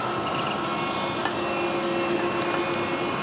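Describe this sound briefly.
City street traffic, with a steady wash of tyre and engine noise from passing cars.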